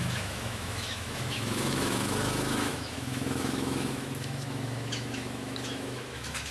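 A motor vehicle's engine running, a low hum that swells loudest about two to three seconds in. Brief high parakeet chirps sound here and there over it.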